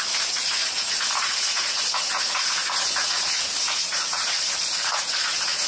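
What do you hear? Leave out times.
Steady rain falling on broad leaves: a continuous hiss made of countless tiny drop impacts, unchanging in strength.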